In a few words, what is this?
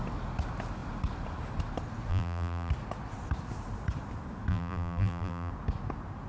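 soccer ball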